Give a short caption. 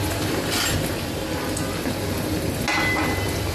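Potato veg nuggets deep-frying in hot oil in a black kadai: a steady sizzle.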